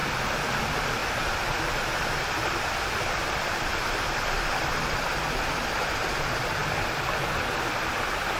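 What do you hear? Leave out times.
Small waterfall on a river offshoot stream: water rushing and splashing over a low rocky ledge in a steady wash of noise.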